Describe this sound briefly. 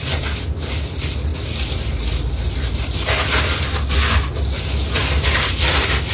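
Thin disposable plastic gloves crinkling and rustling with many small irregular crackles as gloved hands knead and shape soft mashed kabocha squash dough.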